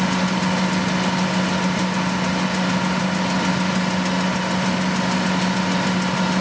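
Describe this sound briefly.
Kubota DC-108X combine harvester's diesel engine running at a steady, unchanging hum while the machine cuts ripe rice.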